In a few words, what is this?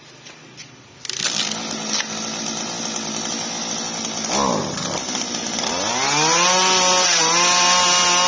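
brush cutter engine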